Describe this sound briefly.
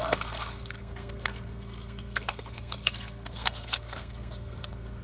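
Scattered sharp clinks and knocks of burned glass and metal debris being handled, over the steady hum of an idling truck engine.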